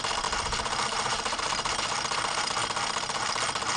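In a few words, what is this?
model steam engine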